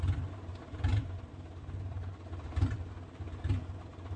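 Vehicle engine running, with a low pulse swelling roughly once a second.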